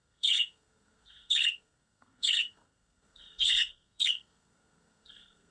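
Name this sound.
budgerigar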